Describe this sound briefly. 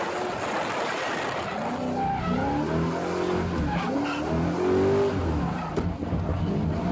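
Drift car's engine revving up and dropping back over and over, heard from inside its cabin, with tyres skidding and squealing in the slides.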